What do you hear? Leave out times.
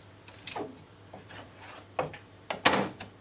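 Large kitchen knife chopping a whole hake through the backbone into steaks on a plastic cutting board: about eight sharp knocks, unevenly spaced.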